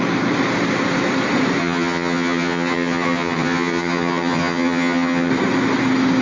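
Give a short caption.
Combine harvesters running steadily while harvesting corn.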